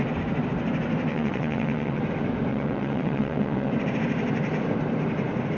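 Freight train of covered hopper wagons rolling along the track, a steady low running sound with runs of rapid wheel clicks over the rails, strongest at the start and again near the end.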